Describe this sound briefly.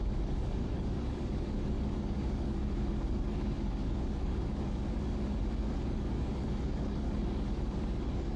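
A car driving at a steady speed, heard from inside the cabin: an even rumble of engine and tyre road noise with a low hum.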